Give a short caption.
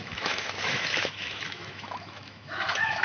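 Water splashing as a person wades into a shallow pond.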